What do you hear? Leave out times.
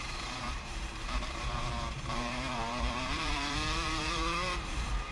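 Enduro motorcycle engine heard from on the bike, revving up and dropping back again and again through gear changes and throttle.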